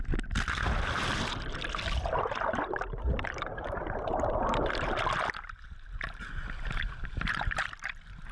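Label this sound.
water splashing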